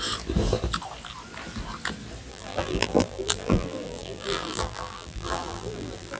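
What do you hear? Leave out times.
Close-up eating sounds of a man chewing rice and smoked pork with his mouth: irregular wet smacks and clicks of lips and tongue.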